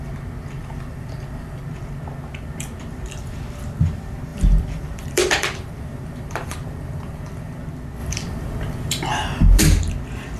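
Handling of a plastic water bottle and drinking from it: a few soft thumps and sharp clicks, the loudest a knock near the end, with quiet mouth sounds over a steady low room hum.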